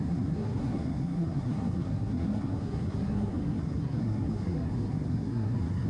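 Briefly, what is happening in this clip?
Boeing 767-300ER's twin jet engines at takeoff thrust, heard from inside the cabin.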